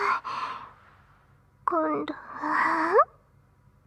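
A woman's breathy sighs mixed with short voiced sounds: one sigh trailing off right at the start, then a brief voiced sound about two seconds in and a breathy one that rises in pitch near the end.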